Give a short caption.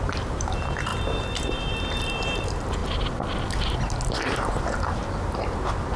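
Close-up eating sounds of a person chewing rice and dal, with wet mouth clicks and smacks and fingers squishing and mixing the food on a steel plate, over a low steady hum.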